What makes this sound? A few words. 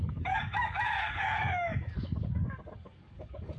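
rooster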